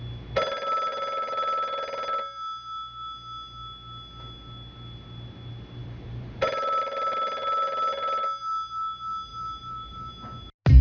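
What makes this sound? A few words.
telephone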